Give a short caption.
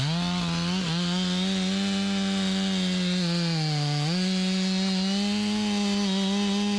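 Stihl two-stroke chainsaw running at low revs.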